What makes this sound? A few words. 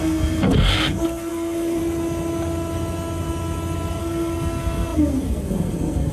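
machine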